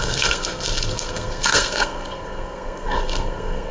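Handling noises as a boxed product and its packaging are picked up and moved: scattered light clicks and rustles, with one sharper click or knock a little before the middle, over a faint steady hum.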